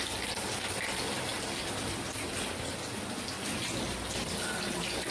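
Soya chunks (meal maker) deep-frying in hot oil in a kadai: a steady sizzling hiss with scattered small pops and crackles.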